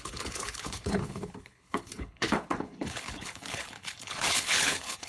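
Paper mailer bag crinkling and rustling as it is handled and torn open, with sharp crackles about two seconds in and a louder, longer rustle near the end.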